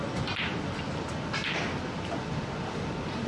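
A snooker shot: a sharp click about half a second in as the cue strikes the cue ball and it hits the blue, then a second knock about a second later, and another short click near the end, as the blue is potted and the cue ball runs to the cushion. A low crowd murmur continues underneath.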